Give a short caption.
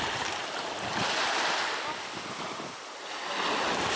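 Sea surf breaking and washing up the beach.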